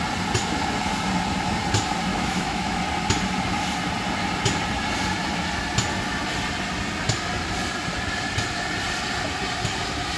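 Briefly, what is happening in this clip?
Steam locomotive 7820 Dinmore Manor, a GWR Manor-class 4-6-0, passes with its train of coaches: a steady rumble that builds as it nears and passes.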